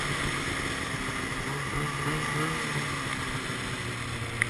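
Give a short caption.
2012 Arctic Cat XF 800 snowmobile's two-stroke twin, breathing through a Sno Stuff high-performance silencer, running under changing throttle while riding.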